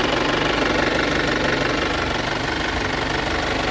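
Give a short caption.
Kia Sportage's four-cylinder common-rail diesel (CRDi 16V) idling steadily, heard close up in the open engine bay.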